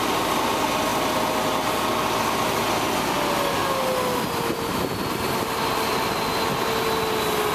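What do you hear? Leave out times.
A 1999 International digger derrick truck's engine and hydraulic system run with a steady whine as the boom is lowered and stowed.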